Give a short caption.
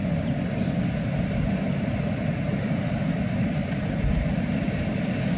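Wind buffeting the microphone.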